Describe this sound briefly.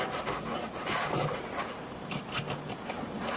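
Cardboard packaging being handled while a zip tie holding the product in the box is worked free: irregular rustling, scraping and small clicks.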